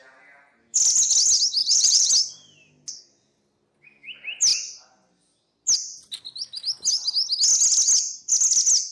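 Minivet calling: several loud bursts of rapid, high-pitched chattering notes, with a short lower trill about four seconds in.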